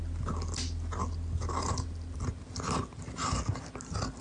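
A Samoyed dog chewing a raw peeled carrot: one sharp crack about half a second in as her teeth break into it, then a run of crunchy bites that tails off near the end.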